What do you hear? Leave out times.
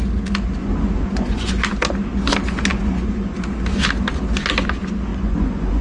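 Paper rustling and crackling as a folded motor instruction leaflet is handled, making irregular crisp crackles over a steady low hum.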